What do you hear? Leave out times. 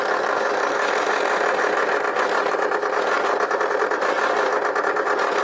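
Bench drill press running steadily as its bit bores into a block of wood. The sound dips and swells a few times.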